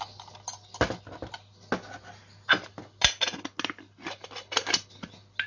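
Irregular metallic clinks and knocks of a spray gun's metal paint cup being handled and fitted onto the gun body, with a brief ringing note from the cup near the end.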